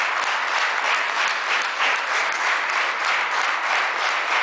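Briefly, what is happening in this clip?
A concert audience applauding steadily and loudly, a dense continuous clapping from a large crowd.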